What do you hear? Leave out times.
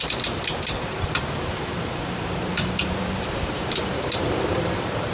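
Ratcheting torque wrench clicking in short runs, with metal tool clinks, as the water pump housing bolts on an Evinrude 9.9 outboard's lower unit are torqued down.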